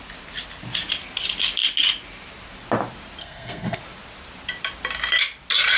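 Metal tube sections of a survival stick being handled and fitted together: scattered clinks, scraping and rubbing, with two firmer knocks near the middle and a burst of rattling near the end.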